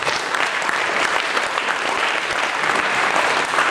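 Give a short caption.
Theatre audience applauding steadily after a talk ends.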